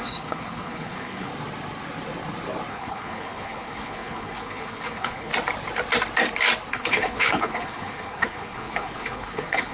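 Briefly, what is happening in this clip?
Yonex BG66 badminton string being woven by hand through a racket's strings and frame on a stringing machine: clusters of short clicks and rasps as the string is pulled through.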